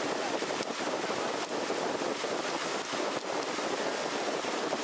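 Motorised wooden river longboat under way: a steady, loud rush of wind on the microphone and water along the hull, with a few scattered sharp crackles.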